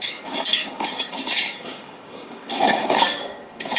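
Hard dried pieces of amla, reetha and shikakai rattling and scraping against the stainless-steel jar of a mixer grinder as a hand stirs through them, in about four short clinking bursts.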